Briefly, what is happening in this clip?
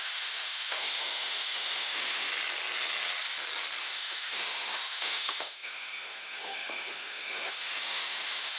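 Chainsaw attachment on an electric angle grinder cutting into a block of wood: a steady, high-pitched hissing whine of the chain chewing through the wood.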